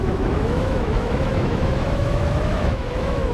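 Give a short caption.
FPV racing quadcopter's electric motors whining.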